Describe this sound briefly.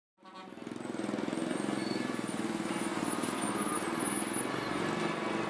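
Street traffic noise: vehicle engines running steadily.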